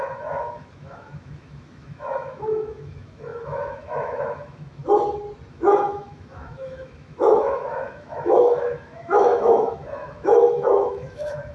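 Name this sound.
dog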